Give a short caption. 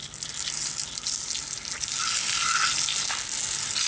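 A jet of water spraying onto a Briggs & Stratton Quantum small engine and splashing off the metal and the pavement, rinsing off degreaser.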